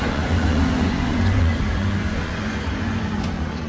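Steady low mechanical hum with no distinct clicks or beeps.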